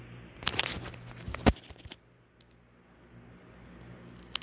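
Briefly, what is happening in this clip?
Crackling, crinkling handling noise.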